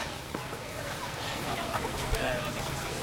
Soundscapes > Urban
LNDN SOUNDS 041
bustling, city, london, market, neighbourhood